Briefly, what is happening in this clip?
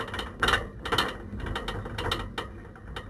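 A camera rattling in a bicycle basket as the bike rides along, a dense, irregular clatter that gets louder.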